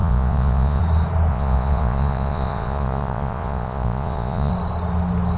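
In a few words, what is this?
cricket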